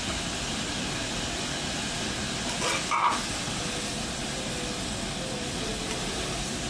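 Soy-based ponzu sauce with kombu, bonito flakes and lemon slices boiling in a pot on a portable gas stove: a steady bubbling hiss, with one brief louder sound about two and a half seconds in and chopsticks stirring near the end.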